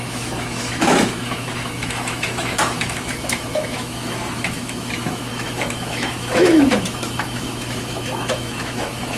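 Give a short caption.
Computer keyboard being typed on: irregular light key clicks over a steady low room hum.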